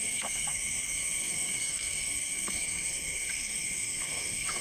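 Steady high-pitched chorus of night insects, with a few faint clicks scattered through it.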